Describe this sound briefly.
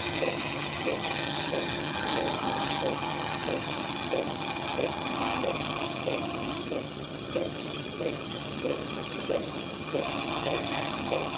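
Wood lathe running while a hand-held chisel cuts the spinning wooden blank: a steady hiss of cutting.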